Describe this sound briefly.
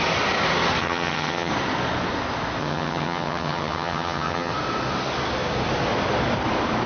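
City street traffic.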